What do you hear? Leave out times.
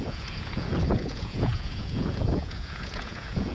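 Mountain bike riding down a dirt singletrack: tyres rolling over dirt and leaves.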